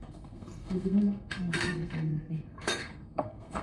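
A silicone spatula scraping and knocking against a stainless steel pot as boiled penne is tipped out into a plastic bowl. A few sharp knocks stand out, the loudest about two and three seconds in.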